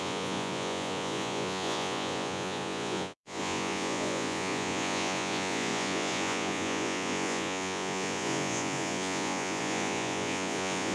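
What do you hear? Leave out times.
Steady rushing of a fast-flowing, swollen river, with an even hiss and no separate events.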